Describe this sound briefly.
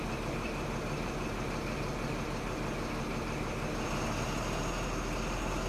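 Diesel engine of an InterCity 125 (HST) power car running loud and steady at the platform.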